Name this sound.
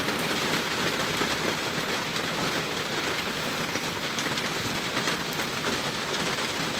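rain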